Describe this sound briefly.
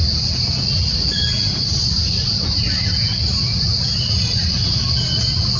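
Insects drone steadily at one high, even pitch.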